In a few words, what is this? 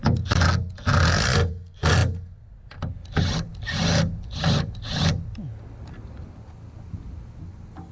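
power drill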